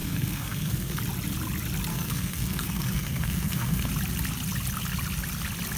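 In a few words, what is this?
waterfall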